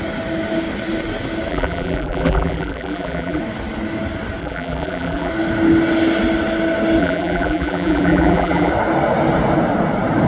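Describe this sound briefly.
Jet airliner's turbofan engines running, a steady whine over a rumbling roar.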